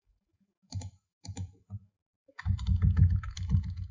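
Computer keyboard keys clicking: a few separate keystrokes, then a quick run of presses starting about two and a half seconds in, as text is deleted with the backspace key.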